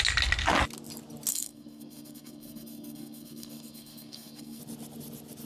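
Aerosol spray-paint can (matte black) shaken hard, its mixing ball rattling rapidly for about a second. It then drops to a faint hiss of the paint being sprayed onto a steel wheel.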